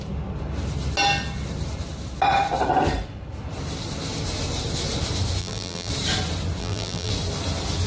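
Roasted peanuts and garri poured from a steel pot into a stainless steel colander, the metal clanking twice, loudest about two seconds in. Then a steady fine hiss as the garri grains are shaken through the colander's mesh into the steel pot below, sieving them off the peanuts.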